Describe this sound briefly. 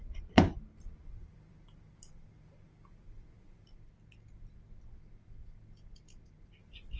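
Small hand tools clicking and tapping on the opened smartphone's frame and parts.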